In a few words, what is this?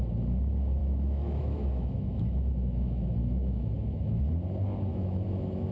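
race car engine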